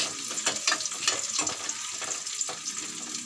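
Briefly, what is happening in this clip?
Sliced onions, curry leaves and whole spices sizzling in sesame oil in a steel kadai.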